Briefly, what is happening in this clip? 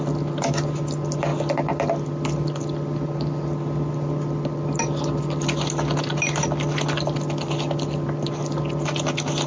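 Eating at the table: irregular small clicks of utensils against dishes, in spells, with some chewing, over a steady low hum.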